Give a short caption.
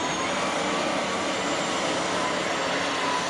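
International 1066 super stock pulling tractor's turbocharged diesel engine running flat out under full load while pulling the sled, a loud, steady noise with a whine that wavers slightly in pitch.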